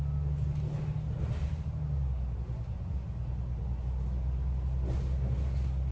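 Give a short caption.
Loud, steady low rumble.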